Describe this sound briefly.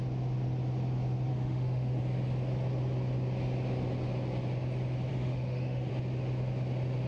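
Piston engine and propeller of a high-wing light aircraft, heard from inside the cabin, running steadily at high power with a strong constant low hum.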